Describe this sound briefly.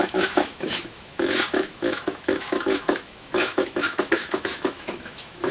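Plastic trigger spray bottle squeezed over and over, spritzing water in runs of quick clicks with short pauses between.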